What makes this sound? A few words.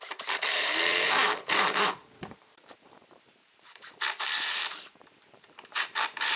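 power drill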